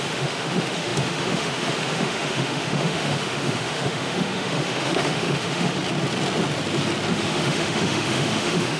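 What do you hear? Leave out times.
Heavy rain drumming fast and steadily on a car's roof and windshield, heard from inside the car.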